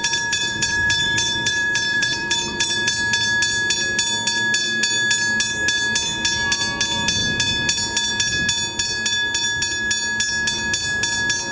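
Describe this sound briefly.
Westinghouse railway level-crossing bell ringing with a rapid, steady run of strikes while the crossing lights flash.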